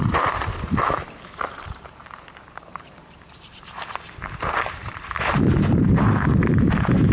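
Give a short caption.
Footsteps crunching on a gravel path, with the shoes loud on each step.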